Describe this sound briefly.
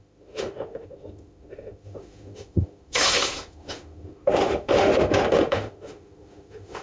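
Water running in three short spurts.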